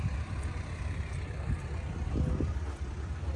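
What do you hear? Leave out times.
Steady low rumble of vehicle engines and street traffic, with indistinct voices in the background.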